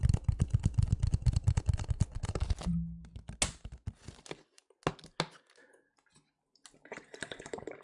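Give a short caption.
Plastic mineral-water bottle handled close to the microphone, crackling with many small clicks.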